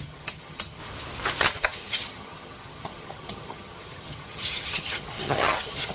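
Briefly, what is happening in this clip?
Needle-nose pliers and a small hand tool clicking and scraping against the spring-loaded reverse servo retaining clip in a 4L80E transmission case: scattered light metal taps.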